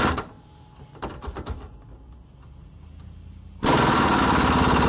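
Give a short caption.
Impact wrench hammering in bursts.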